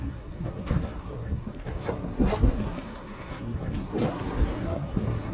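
Wind buffeting the microphone on a boat in choppy seas, with the wash of water around the hull and a few brief knocks, the loudest about two seconds in.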